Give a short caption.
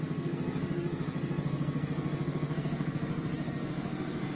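Four-head CNC punching and perforation machine running, a steady low mechanical hum with a fast, even pulsing from its punch heads.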